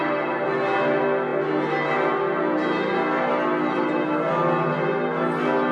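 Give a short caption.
Several church bells of Giotto's Campanile, the bell tower of Florence Cathedral, ringing together in a loud, continuous peal of overlapping strokes that keeps going without a break.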